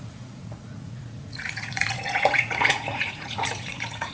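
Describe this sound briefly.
Grapefruit juice poured from a jug over ice cubes into drinking glasses, splashing and filling.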